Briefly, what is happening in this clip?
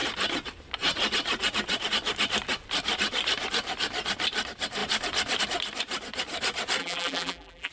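Hand pruning saw with a curved blade cutting through a branch of a fallen tree, in steady, rapid back-and-forth strokes.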